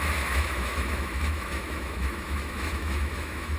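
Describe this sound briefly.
Motorcycle engine running steadily at cruising speed, loud and close on the bike's own camera.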